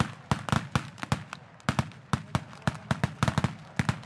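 Mascletà: strings of firecrackers hung on cords going off in rapid, irregular succession, about six or seven sharp bangs a second with no letup.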